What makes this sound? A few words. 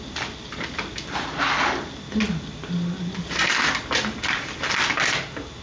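plastic toy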